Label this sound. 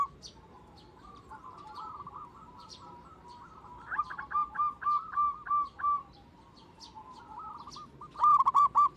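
zebra dove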